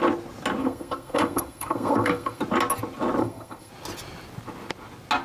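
Hex key turning the bolt of a hard pannier's mount, tightening the pannier down onto its rack: an irregular run of small metal clicks and scrapes for about three and a half seconds, then quieter, with one sharp click near the end.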